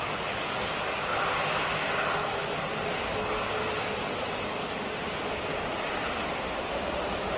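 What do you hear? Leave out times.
Boeing 787-9 jet engines running with a steady rush, spooling up to takeoff thrust.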